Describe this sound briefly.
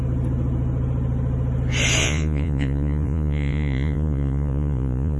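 A steady low hum made of several pitched tones.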